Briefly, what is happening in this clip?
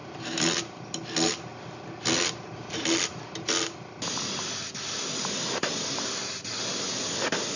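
Hand abrasive work, rubbing and rasping as of filing or sanding.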